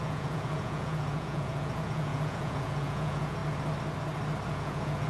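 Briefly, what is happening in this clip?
KiHa 47 diesel railcar's engine idling, a steady deep hum with exhaust note that does not change.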